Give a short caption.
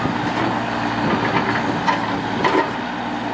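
John Deere 27D mini excavator's diesel engine running, first at a lower speed.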